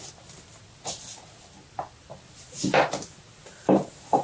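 Books handled on a bookshelf, slid out and pushed back among the others: a few short knocks and scrapes, the loudest about three seconds in.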